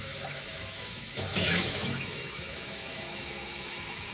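Kitchen faucet running steadily into a glass vase held under the stream in a stainless-steel sink, rinsing it. About a second and a half in the splashing gets louder for half a second.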